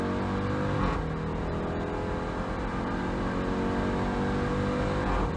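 2021 Jeep Trackhawk's supercharged 6.2-litre V8 at full throttle, heard from inside the cabin. The revs climb steadily, fall at an upshift about half a second in, climb again and fall at another upshift near the end.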